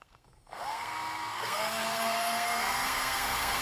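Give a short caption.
Power drill boring the rear holes for Blum Tandem undermount slides through a shop-made jig into the back of a plywood drawer box. It runs in two long stretches with a pause between, the motor whine dipping in pitch now and then as the bit cuts.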